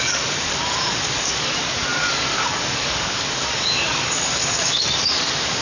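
Looking Glass Falls, a waterfall plunging onto rock, rushing steadily. Birds chirp faintly over it, with a quick run of chirps about four and a half seconds in.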